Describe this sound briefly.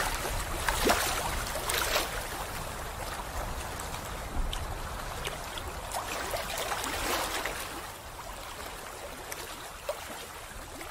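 Ocean wave ambience: a faint, steady wash of water over a low rumble.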